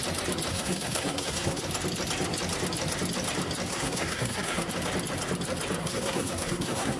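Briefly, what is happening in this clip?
Automatic radial component insertion machine running at speed: a dense, rapid mechanical clatter from the insertion head and feeders cycling.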